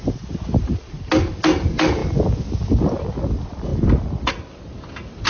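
Small hammer tapping on a piece of cardboard to drive a friction-fit aluminium cover clip into the side stile of an aluminium slat gate. Three quick taps about a second in, then two more single taps further on.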